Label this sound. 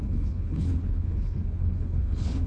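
cat stroking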